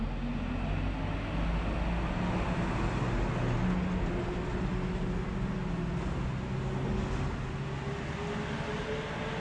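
Road traffic: a motor vehicle's engine running close by, a steady low hum with a tone that rises slowly in pitch over the second half.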